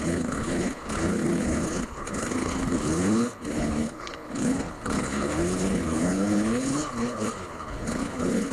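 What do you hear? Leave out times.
Kawasaki KX100 two-stroke dirt bike engine ridden hard along a trail, its pitch climbing and dropping over and over as the throttle is opened and shut.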